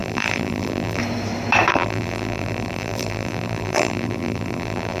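About four light knocks and clatters as squeezed orange peels are handled and set down on a steel plate, with a close pair in the middle and the sharpest one near the end.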